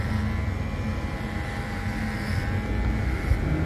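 Cordless electric hair clipper buzzing steadily as it is run through short hair.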